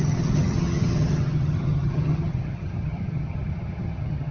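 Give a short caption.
1971 Chevrolet Chevelle's rebuilt 454 big-block V8, heard from inside the cabin while the car accelerates.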